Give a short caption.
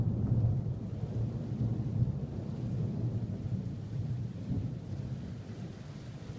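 Thunder in a rainstorm.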